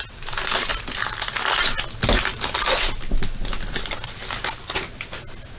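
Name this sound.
card pack wrapper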